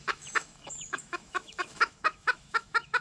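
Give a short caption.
Mallard ducklings peeping in quick runs of short, high notes, with a few louder single calls from a broody bantam hen.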